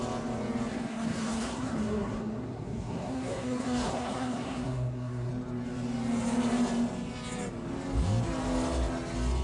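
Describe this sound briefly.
Inside the cabin of a Porsche race car on a wet track.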